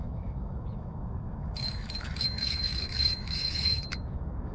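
Spinning fishing reel buzzing with a high steady whine while a hooked fish is being played, for about two seconds starting about two seconds in, then again briefly near the end.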